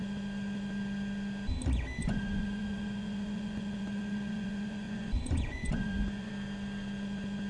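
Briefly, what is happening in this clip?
3D printer stepper motors running with a steady whine as the print head travels.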